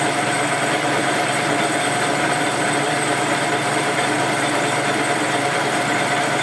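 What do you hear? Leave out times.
Metal lathe running steadily with several held tones from its motor and gearing, while a tool bores out the centre hole of an aluminium wheel spacer adapter.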